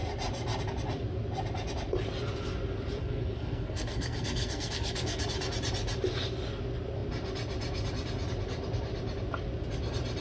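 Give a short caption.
Felt-tip marker scratching back and forth on a colouring-book page, faint and in stretches of quick strokes, with a few light clicks between them.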